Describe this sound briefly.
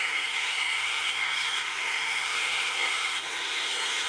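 Electric hair clippers running with a steady buzz, cutting hair over a comb.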